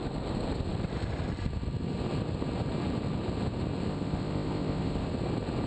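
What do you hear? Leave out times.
Steady rush of wind over the microphone of a camera mounted on a Skywalker FPV plane in flight, mixed with the drone of its brushless electric motor and propeller.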